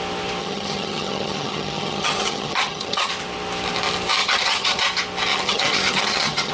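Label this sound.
craft knife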